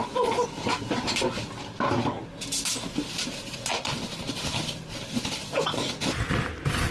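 Packing paper and a cardboard box being handled: irregular rustling and crinkling with sharp crackles, the loudest about one and a half and three and a half seconds in.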